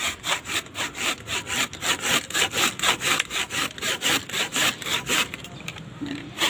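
Handsaw with a wooden handle cutting through a thick tree trunk in rapid back-and-forth strokes, about four a second. The strokes grow weaker about five and a half seconds in.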